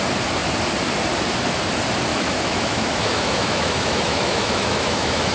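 Mountain stream rushing over a small waterfall and rocky cascades: a steady, even rush of water.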